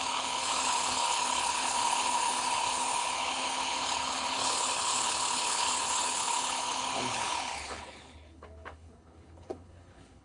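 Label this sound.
knife sharpener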